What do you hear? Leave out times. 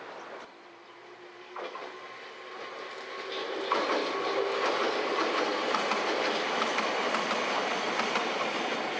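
Wakayama Electric Railway's red two-car 'Umeboshi Densha' electric train passing over a girder bridge.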